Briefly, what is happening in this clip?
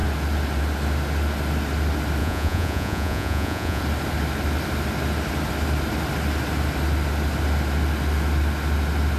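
A standing diesel passenger train idling: a steady, loud low hum from its engines, with faint steady higher tones on top.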